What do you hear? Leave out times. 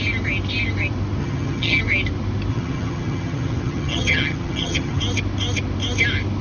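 Steady engine and road hum inside a car cabin, over which come short, very high-pitched squeaky voice-like sounds in quick runs.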